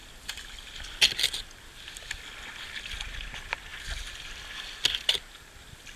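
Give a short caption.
Kayak paddle strokes in calm river water: the blades dip and splash and water washes along the hull.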